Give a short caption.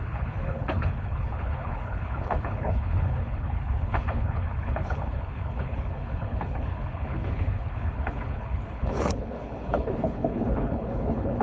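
Diesel railcar running along single track, heard from inside at the front.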